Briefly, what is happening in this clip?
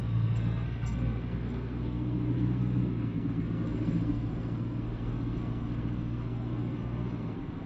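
Car engine and road noise heard from inside the moving car's cabin.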